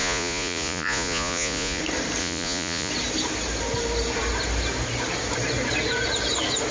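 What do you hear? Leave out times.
Birds calling outdoors.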